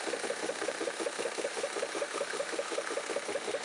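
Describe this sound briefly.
Mercedes-Benz W210 E300 Turbodiesel's 3.0-litre straight-six diesel idling steadily with a rhythmic knocking.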